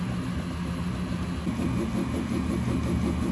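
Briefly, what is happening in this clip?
Original Prusa i3 3D printer running a print: its stepper motors drive the print head and bed with a steady mechanical whine whose pitch shifts a few times.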